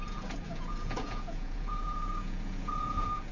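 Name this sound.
backhoe loader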